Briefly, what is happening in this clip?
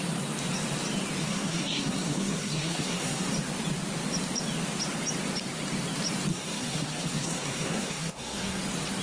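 Steady rain falling on leaves, with birds chirping in short, scattered calls throughout.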